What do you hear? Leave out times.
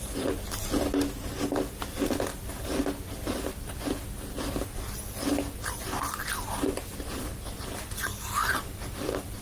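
A person chewing and crunching pieces of baked clay.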